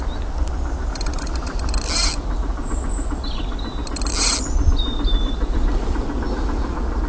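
Spinning reel's drag clicking as a hooked carp runs and takes line. The clicks come in short groups and quick bursts over a steady low rumble of wind, with faint bird chirps in between.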